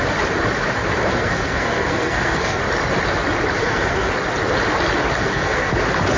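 River water flowing steadily over a shallow gravel bed: a faint, even rush, with a few light clicks near the end.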